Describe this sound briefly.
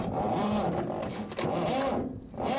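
Massey tractor's starter cranking the engine in two spells.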